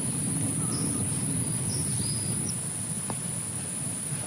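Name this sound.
rain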